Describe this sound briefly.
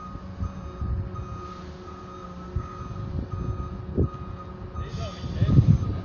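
Hyster forklift reversing.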